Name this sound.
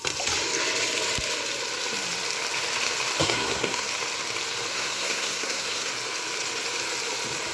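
frying food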